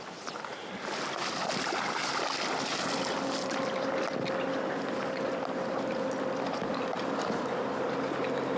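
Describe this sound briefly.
Flowing river water, with footsteps crunching on gravel and stones along the bank as scattered sharp clicks.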